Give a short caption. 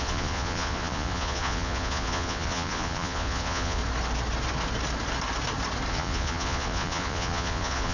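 Steady heavy rain during a thunderstorm: an even hiss with many fine drop ticks, over a steady low rumble.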